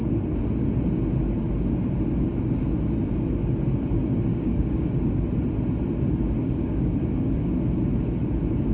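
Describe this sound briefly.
Steady cabin noise of an airliner descending on approach: engine and rushing-air noise heard inside the cabin, deep and even throughout, with a few faint clicks.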